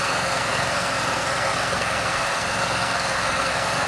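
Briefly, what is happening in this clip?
2006 BMW R 1200 GS's air/oil-cooled boxer twin idling steadily just after being started.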